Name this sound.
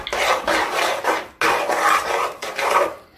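spoon on pan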